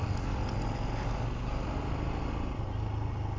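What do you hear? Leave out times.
Royal Enfield Scram 411's single-cylinder engine running at low speed in city traffic, heard from the rider's seat.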